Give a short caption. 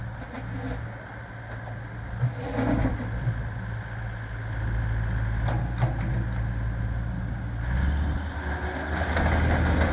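Takeuchi TB070 hydraulic excavator's diesel engine running under hydraulic load as the boom and bucket work and the machine swings and tracks.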